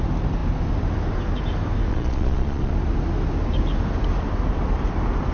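Steady low rumble of city traffic, an even background noise with no distinct events.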